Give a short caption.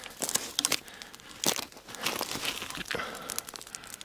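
Crunching and rustling of someone moving through deep, dry snow among brittle spruce twigs, in irregular bursts with fine crackles.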